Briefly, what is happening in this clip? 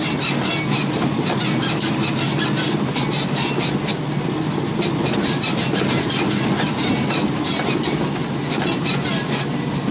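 Isuzu NPR 4WD truck driving down a rough dirt track: a steady engine drone, with frequent sharp clicks and rattles throughout.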